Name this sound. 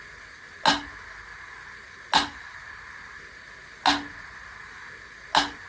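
metronome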